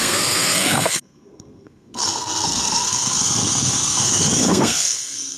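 Cordless drill boring holes through a plastic kayak hull: one run of drilling that stops about a second in, then a second, longer run from about two seconds in that dies away near the end.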